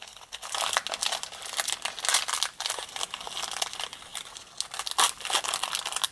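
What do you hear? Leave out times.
Foil snack-bar wrapper crinkling and crackling in irregular handfuls as fingers peel it open.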